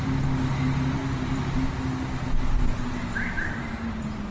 Parque La Castellana, Av., Medellín, Antioquia, Colombia - Ambiente Parque la Castellana
Ambiente grabado en rodaje de cortometraje Aviones de Papel. Locación: parque la castellana.
Sonido tónico: vehículos transitando, aves cantando.
Señal sonora: voces.
Equipo: Luis Miguel Cartagena Blandón, María Alejandra Flórez Espinosa, Maria Alejandra Giraldo Pareja, Santiago Madera Villegas, Mariantonia Mejía Restrepo.
Valle de Aburrá, Antioquia, Colombia, 3 October, 09:05